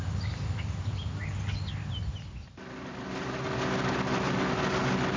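Birds chirping over a low steady rumble. About halfway through, a sudden switch to a small outboard motor running steadily on an aluminium boat, with the hiss of its wake, growing louder over a second or so.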